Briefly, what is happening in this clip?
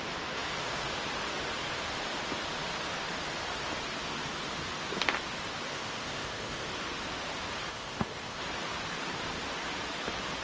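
Steady, even rush of a flowing mountain stream.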